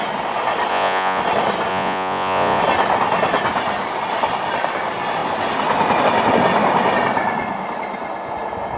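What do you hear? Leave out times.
WAP-7 electric locomotive's air horn sounding several short blasts.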